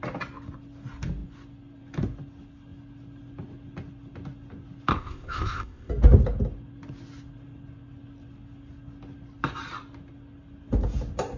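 Bread dough being cut and handled on a wooden cutting board: scattered knocks and rustles, with one heavy low thump about six seconds in, over a steady low hum.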